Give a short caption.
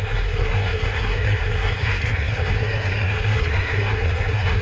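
Kawasaki 650SX two-stroke stand-up jet ski engine idling steadily.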